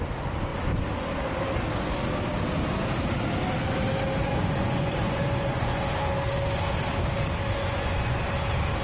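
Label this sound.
jet engine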